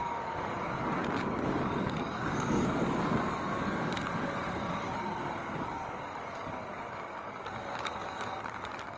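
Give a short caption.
On-board sound of an Xray T4 1/10 electric touring car at speed: the 13.5-turn stock brushless motor and drivetrain whine, the pitch rising and falling with throttle, over loud tyre and road noise with a few sharp clicks.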